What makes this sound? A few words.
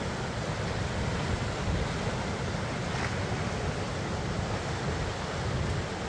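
rushing water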